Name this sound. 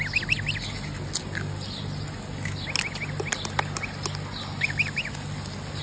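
frying oil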